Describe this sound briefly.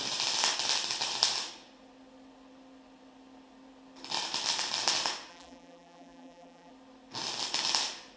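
Arc welding: the sputtering crackle of the welding arc in six bursts.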